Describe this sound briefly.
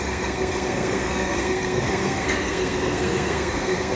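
Freight train tank cars rolling past: a steady, continuous rumble of steel wheels on the rails.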